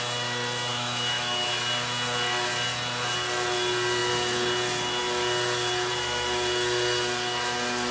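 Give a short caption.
Bosch GEX 18V-125 cordless random orbital sander running at a steady speed while sanding a wooden board: an even motor drone with a hiss of abrasive on wood.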